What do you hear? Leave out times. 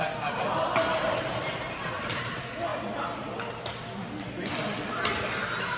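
Badminton play in a large echoing hall: repeated sharp racket-on-shuttlecock hits and footwork on the court, with voices from players on the surrounding courts.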